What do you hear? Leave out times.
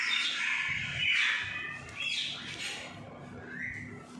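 Rose-ringed parakeets calling.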